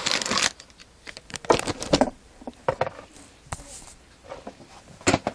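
Unpacking a puzzle: a brief rustle, then scattered sharp plastic clicks and clacks as a clear plastic packaging tray is handled. The loudest clack, with a short ring, comes a little under two seconds in, and a quick cluster of clicks comes near the end.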